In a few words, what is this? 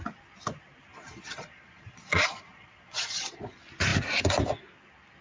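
handling noise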